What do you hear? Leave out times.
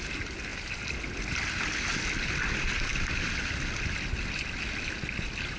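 Water rushing and splashing along the wooden hull of a small sailing trimaran under way, with a low rumble underneath.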